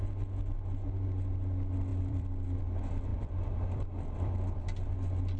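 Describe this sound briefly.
Nissan 240SX S13's SR20DET turbo four-cylinder engine pulling hard through a track lap, heard from inside the cabin. Its note rises and falls with the throttle.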